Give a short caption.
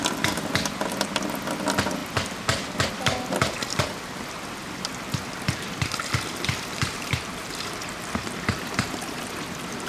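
Water splashing and trickling off the paddles of a turning homemade waterwheel, a dense patter of small splashes.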